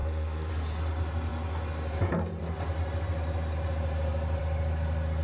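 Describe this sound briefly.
Tracked excavator's diesel engine running steadily under load, heard from inside its bucket, with a few sharp metal clanks as the bucket moves.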